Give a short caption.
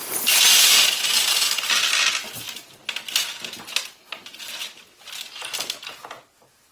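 Keys and small metal chains clattering onto a glass tabletop.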